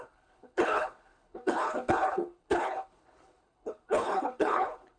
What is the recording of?
Sound effects > Human sounds and actions
HMNCough-Blue Snowball Microphone, CU Thru Didgeridoo Nicholas Judy TDC
Someone coughing through a didgeridoo.
Blue-brand, cough, didgeridoo, Blue-Snowball